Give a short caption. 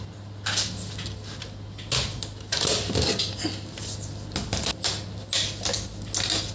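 Irregular plastic clicks and knocks as an HP EliteBook 8460 laptop is handled: the charger plug pulled out, the laptop turned over on a wooden table, and its battery and bottom cover unlatched and lifted off.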